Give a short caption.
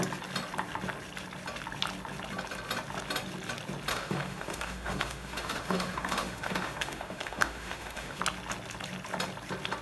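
A wooden stick stirring thick stinging-nettle (sisnu) purée in an aluminium pot, scraping and knocking against the pot sides.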